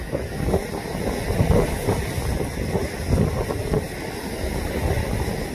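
Gusty wind rumbling on the microphone over large lake waves breaking against a concrete seawall, a rough, irregular surging noise with no pause.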